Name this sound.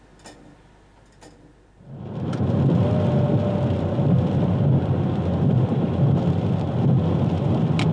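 car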